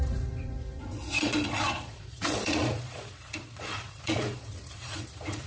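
A steel spatula scraping and pressing a roti on a hot oiled iron tawa, with a light sizzle. There are several sharp metal scrapes and clinks, the loudest just before two and a half seconds in.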